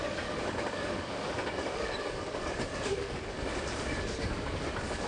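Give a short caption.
Freight cars of a CN train rolling past close by: a steady rumble and rattle of steel wheels on the rails, with scattered clacks at the rail joints and a thin steady whine underneath.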